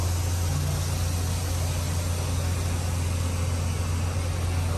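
Steady low machine hum with an even hiss of air over it, unchanging throughout.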